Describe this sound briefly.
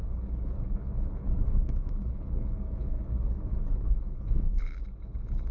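Car cabin noise picked up by a dashcam's built-in microphone while driving: a steady low rumble of engine and tyres on the road, with a few faint ticks.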